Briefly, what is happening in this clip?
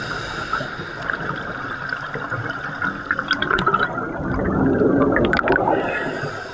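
Scuba diver breathing through a regulator underwater: a short hiss on each inhale.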